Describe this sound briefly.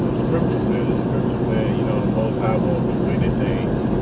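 Steady road and engine noise inside a moving vehicle's cabin at highway speed, with faint, indistinct voices under it.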